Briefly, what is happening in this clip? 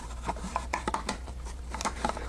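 Thin laser-cut wooden panels being handled and fitted together by hand, tabs pushed into slots: irregular light clicks, knocks and scrapes of wood, over a steady low hum.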